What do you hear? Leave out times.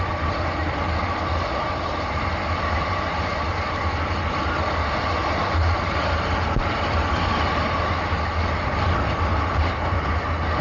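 Steady road and wind noise of a vehicle driving along a paved city road, with a constant low rumble.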